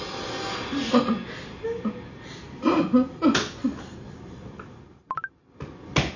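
A woman's stifled laughter behind her hand, in short breathy bursts with a few squeaks of voice, then a brief dropout and two sharp clicks near the end.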